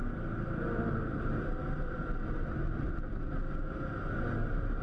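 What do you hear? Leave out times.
Cub Cadet LTX1050KW lawn tractor's engine running steadily under load while plowing snow, its pitch wavering slightly.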